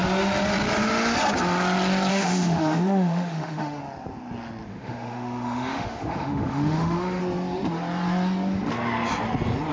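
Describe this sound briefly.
Fiat Uno Turbo's turbocharged four-cylinder engine revving up and falling back over and over as the car is driven hard through slalom gates.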